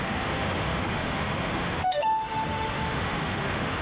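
Steady rushing noise of a fast, muddy floodwater torrent. About two seconds in, a brief ding-like chime of a few clear tones sounds, one held for about half a second, while the water noise briefly dips.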